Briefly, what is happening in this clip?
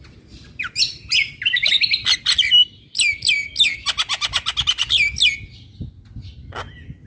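Javan myna singing: bursts of sharp clicks, harsh chatter and short whistled notes, with brief pauses.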